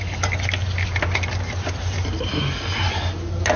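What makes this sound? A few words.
metal parts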